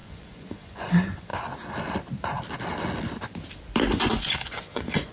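Red colored pencil writing on paper on a clipboard: faint scratchy strokes as letters are drawn, then a few sharper knocks about four seconds in as the pencil and hand come against the clipboard.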